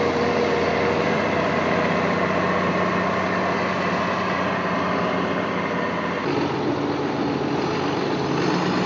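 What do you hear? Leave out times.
Tractor engines running steadily under load, pulling soil tillage and drilling implements through a field.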